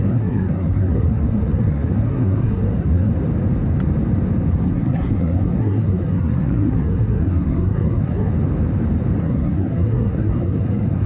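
Steady low rumble of an Airbus A320's engines and rushing air, heard inside the passenger cabin on the approach to landing.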